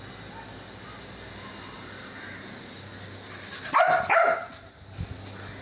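Labrador puppy barking twice in quick succession, about four seconds in.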